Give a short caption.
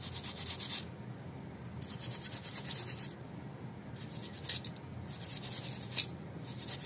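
Toothbrush bristles scrubbing a mobile phone's circuit board in repeated short strokes, a dry brushing hiss, to clean carbon deposits off the components around the headphone jack. A few sharp clicks break in now and then.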